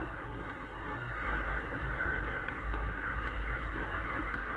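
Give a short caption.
A 1996 Arctic Cat Bearcat 340 snowmobile's two-stroke engine running steadily under way at riding speed.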